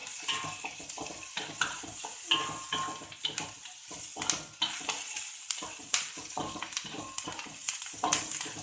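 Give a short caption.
Wooden spatula scraping and knocking against a metal wok as sliced shallots, green chilies and dried anchovies (ikan bilis) sizzle in hot oil.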